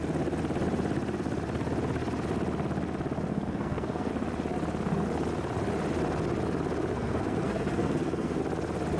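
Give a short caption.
Sikorsky Seahawk helicopter running steadily on the ground, its twin turboshaft engines and turning main and tail rotors making a continuous, even rotor and turbine noise.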